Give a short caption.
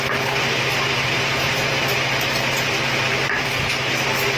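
Kitchen knife slicing cooked pork on a wooden chopping board.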